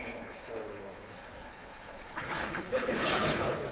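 Men talking indistinctly in a workshop, with a steady high tone that stops about half a second in.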